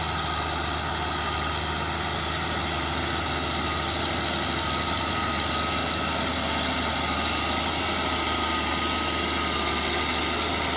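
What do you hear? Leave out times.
Caterpillar Challenger 95E tracked tractor's six-cylinder diesel running steadily under load while pulling a four-furrow plough, slowly growing louder as it draws near.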